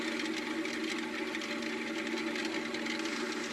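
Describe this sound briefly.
Hydraulic-motor-driven cutting disc of a Joskin Solodisc Scalper distributor (macerator) spinning at speed while running dry with no slurry in it, making a steady drone. Running dry, it drones a little.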